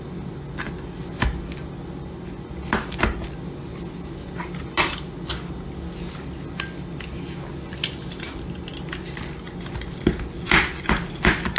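Knife and spatula cutting through a casserole in a foil pan, scattered clicks and scrapes of the utensils on the foil and pan. Near the end the strokes come as a quick run of sharp clicks.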